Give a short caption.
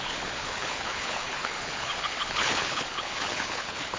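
Heavy tropical rain falling steadily on rainforest foliage, an even hiss.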